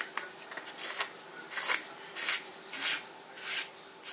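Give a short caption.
Metal LED flashlight being handled.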